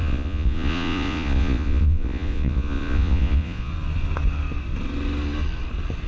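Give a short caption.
Off-road dirt bike engine, ridden hard along a tight trail, revving up and down in quick, repeated bursts of throttle, over a heavy low rumble. Scattered short knocks and rattles come from the bike over the rough ground.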